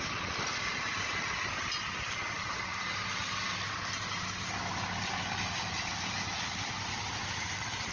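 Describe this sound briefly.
International Harvester 1256 tractor's diesel engine running steadily under load, pulling a Loftness stalk shredder through cornstalks. Wind buffets the phone microphone.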